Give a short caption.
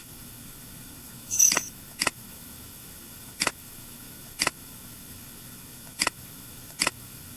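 Computer mouse clicking.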